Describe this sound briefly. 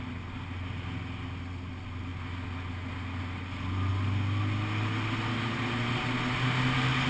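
Honda CBF600 SA's inline-four engine running under way, its note climbing and dropping with throttle and gear changes, with wind rushing over the microphone.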